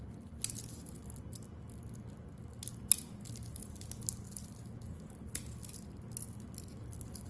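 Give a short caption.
Two-tone metal watch bracelet being handled: its links clink and rattle in scattered light clicks.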